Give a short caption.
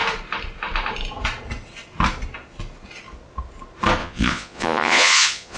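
Irregular knocks, clacks and short scrapes of a wooden rolling pin and a metal bench scraper handled on a stainless steel counter.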